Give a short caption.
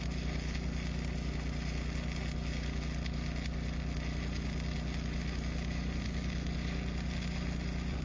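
Engine-driven welding machine running steadily.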